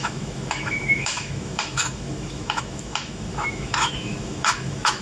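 Kitchen knife slicing a boiled beetroot on a white cutting board: about a dozen sharp, irregular taps as the blade goes through the soft beet and knocks the board.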